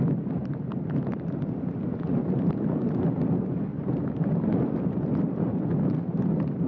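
Hurricane wind buffeting the microphone over storm surf washing through: a loud, unbroken low rumble with many small crackles throughout.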